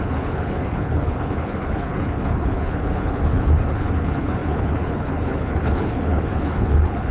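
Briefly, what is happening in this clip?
Steady low road and tyre rumble heard inside the cabin of a Waymo Jaguar I-PACE electric car driving at speed, with no engine sound.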